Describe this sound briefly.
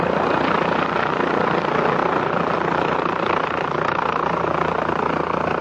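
AgustaWestland AW169 twin-turboshaft helicopter hovering low and slowly descending, its rotors and engines making a steady, even noise.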